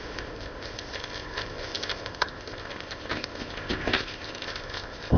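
Bicycle in motion, heard from the rider: scattered light clicks and crackles over a faint steady rumble, with a louder knock near the end.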